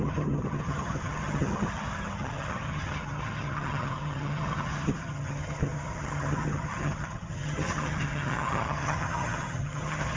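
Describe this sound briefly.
BMW 318ti Compact with a welded differential drifting through a cone course.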